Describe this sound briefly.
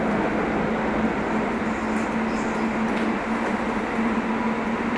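Hokuso 9100 series electric train pulling away and gathering speed, heard from inside the car: the traction motor whine rises slowly in pitch while the running noise grows louder.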